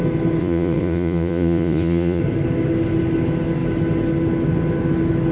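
Steady cabin drone of a Boeing 737-800's CFM56-7B engines at taxi power, heard from inside the cabin over the wing: an even rumble with a steady hum on top.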